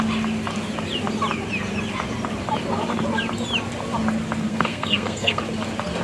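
A large flock of chickens clucking and calling, with many short, overlapping high calls that fall in pitch, over a low steady hum.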